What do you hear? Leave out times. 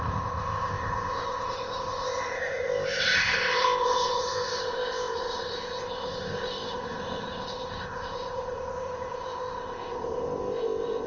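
Electric brushless motor and propeller of a flying wing whining steadily in flight.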